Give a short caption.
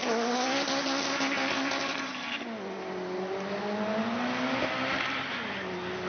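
Tuned cars launching and accelerating hard down a drag strip, engine pitch climbing and dropping back again and again as they rev and shift gears. Their tyres spin and smoke at the launch.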